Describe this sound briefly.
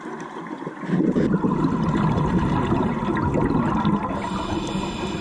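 Scuba diver's regulator breathing recorded underwater: a quieter stretch.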